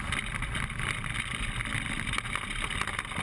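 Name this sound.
airplane engine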